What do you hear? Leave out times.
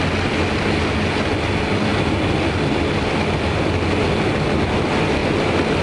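BMW R1250GS Adventure's boxer-twin engine running steadily at cruising speed, under a constant rush of wind and road noise.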